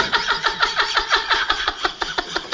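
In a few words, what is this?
laughter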